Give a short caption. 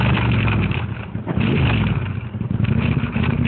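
Ducati motorcycle engine running under way with wind rush, its pitch dropping in steps at several gear changes.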